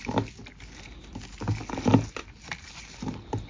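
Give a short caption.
Snap-off utility knife blade scraping and shaving the crust off a lump of Mokko clay, with irregular scrapes, crackles and crumbs breaking away.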